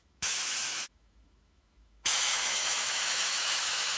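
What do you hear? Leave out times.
Gravity-feed airbrush spraying thinned enamel weathering paint, a hiss of air and paint starting and stopping as the trigger is worked. There are a few short bursts.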